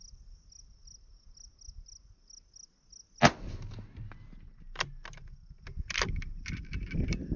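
A single shot from a .270 Winchester bolt-action rifle, a Winchester Model 70 firing a stiff handload of a 150-grain Hornady SST bullet, about three seconds in. It is followed by a run of short metallic clicks and handling noise as the bolt is worked and the next cartridge is reached for. Before the shot a high chirping repeats a few times a second.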